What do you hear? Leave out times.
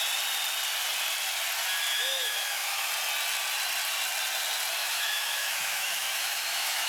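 Large concert crowd cheering and whistling, a steady mass of crowd noise with many short whistles and shouts rising and falling throughout.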